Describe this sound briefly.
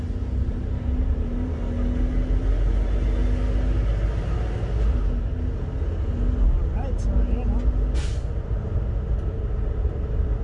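Semi-truck engine running under way as the truck pulls out, heard from inside the cab as a loud, steady low rumble.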